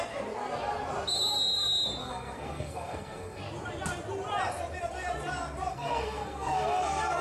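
A referee's whistle blows once, a steady shrill tone lasting under a second, loud over the spectators' chatter. A single sharp knock follows a couple of seconds later.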